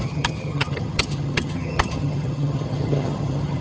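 A run of sharp, evenly spaced clicks, about two and a half a second, that stops about two seconds in, over a steady low room hum.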